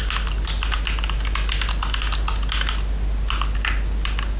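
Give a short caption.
Typing on a computer keyboard.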